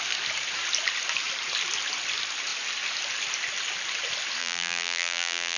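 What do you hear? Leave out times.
Shallow, rocky stream flowing: a steady rush of water over stones.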